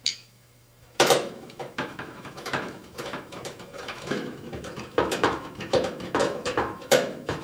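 Nut driver turning a screw into the sheet-metal bracket that holds a gas dryer's inlet pipe: faint, irregular clicks and light metal knocks from about a second in until near the end.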